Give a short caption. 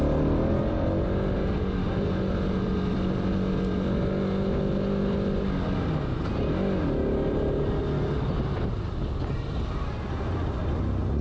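Bajaj Pulsar RS 200's single-cylinder engine under way, holding steady revs.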